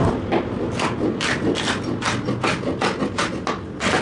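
Chef's knife slicing red kapya peppers into strips on a wooden cutting board: faint, crisp cuts, about three a second, each stroke ending on the board.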